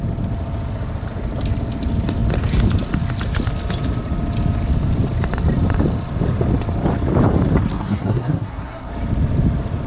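Wind buffeting the camera microphone as a heavy, rough low rumble, with scattered clicks and rattles as a small pollock is handled and unhooked aboard the inflatable boat. A faint steady hum sits underneath.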